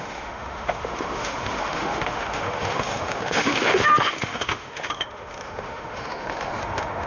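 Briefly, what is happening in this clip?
Footsteps pushing through dense undergrowth: twigs snapping in sharp separate cracks.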